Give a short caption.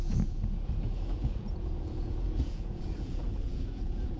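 Car moving slowly across a wet, puddled yard, heard inside the cabin: a low rumble of engine and tyres, with hiss from the wet surface and a few knocks as it goes over bumps.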